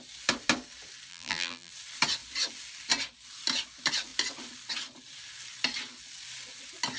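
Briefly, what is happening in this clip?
Metal spatula scraping and clattering against a wok in quick, irregular strokes as fried rice is stir-fried, over a steady sizzle of the rice frying.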